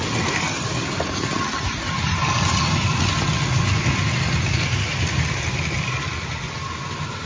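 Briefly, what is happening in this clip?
Model railway diesel locomotive hauling freight wagons along the track.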